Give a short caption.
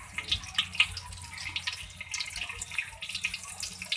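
Cooking oil heating in a wok, crackling with many scattered sharp pops.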